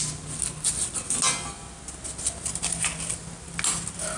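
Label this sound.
sandpaper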